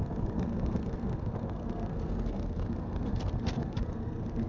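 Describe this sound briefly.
Steady road and driving noise of a moving car, a low rumble with scattered faint clicks.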